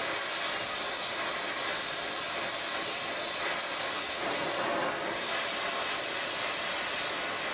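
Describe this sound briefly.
Gas torch flame hissing steadily against a steel crank web, with a few brief swells in its sound. The web is being heated to expand its bore for a shrink fit.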